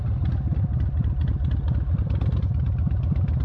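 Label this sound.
motorcycle engine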